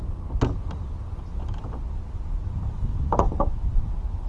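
Wind rumbling on the action-camera microphone, with a few short creaks and clicks from handling gear in a plastic kayak: one about half a second in, and a quick pair a little past three seconds.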